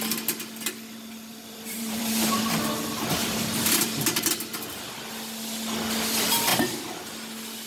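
A 5000-ton hydraulic cold-forging press with its pump running as a steady hum. Twice the hum swells into a louder rushing noise as the press cycles, with short metallic knocks and clinks from the pot blanks being handled.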